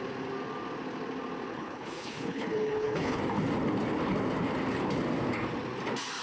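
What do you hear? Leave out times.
CCC LET2 front-loader garbage truck with an Amrep body raising a dumpster over the cab on its forks: the engine revs up in surges to drive the lift hydraulics.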